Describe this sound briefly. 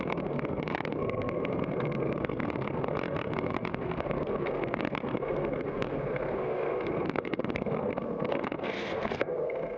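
Steady loud wind rush and rumble on the microphone of an action camera riding down a rocky dirt trail on a GT Force Carbon mountain bike. Frequent sharp ticks and knocks come from the bike rattling over the trail.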